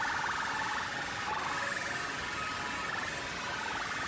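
Very loud DJ sound system playing, heard as a steady harsh buzz with little bass.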